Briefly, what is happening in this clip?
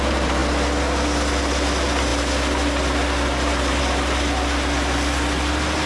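Caterpillar 312 hydraulic excavator's diesel engine running steadily as it digs.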